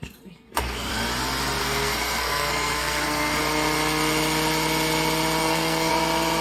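A few clicks of a glass blender jar being seated on its base, then the countertop blender's motor starts about half a second in, rising briefly to speed, and runs steadily grinding rolled oats into oat flour. It winds down, falling in pitch, as it is switched off near the end.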